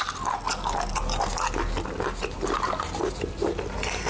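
Close-miked eating of spicy river snails: wet chewing and smacking with quick mouth clicks, several a second.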